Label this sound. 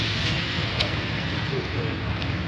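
ambience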